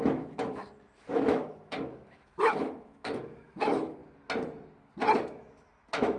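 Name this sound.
dog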